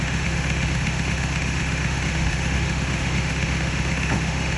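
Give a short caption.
Jeep Willys engine idling with a steady low exhaust note.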